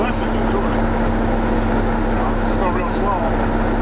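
Truck engine and road noise heard inside the cab while driving: a steady drone with a constant low hum.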